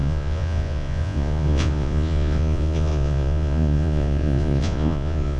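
Steady, loud low rumble of a sailing catamaran under way offshore in rough seas, with two sharp knocks about one and a half and four and a half seconds in.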